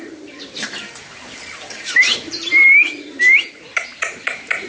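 Rose-ringed parakeets giving three short whistled chirps, each rising in pitch, about two seconds in, followed by four sharp clicks near the end.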